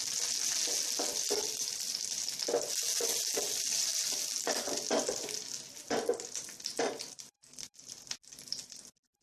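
Cashews and raisins sizzling as they fry in ghee in a pan, with the clicks and scrapes of stirring. The sizzle dies away over the last few seconds, leaving near silence near the end.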